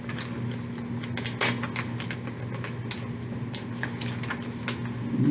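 Hands handling small plastic packets: scattered light clicks and crinkles, with one sharp click about one and a half seconds in.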